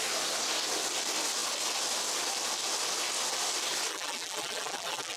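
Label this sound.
rain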